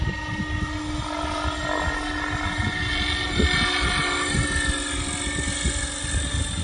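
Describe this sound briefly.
UH-1 'Huey' helicopter flying overhead, heard as a steady whine, with gusts of wind buffeting the microphone.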